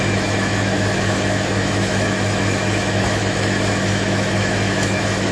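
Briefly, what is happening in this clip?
Steady mechanical hum from running machinery, with a few faint clicks as a long knife slides along a flatfish's bones while it is being filleted.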